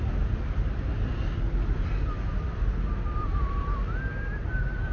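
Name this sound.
city ambience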